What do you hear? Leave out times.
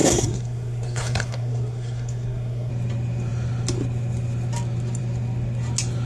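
Small tools and parts being handled on a workbench: a few scattered clicks and clatters.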